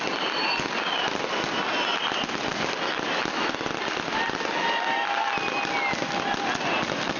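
Fireworks display: a dense, unbroken rattle of cracks and bangs from bursting fireworks and firecrackers.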